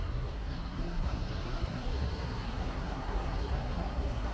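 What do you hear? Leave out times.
Street traffic noise: a steady low rumble of passing and idling vehicles.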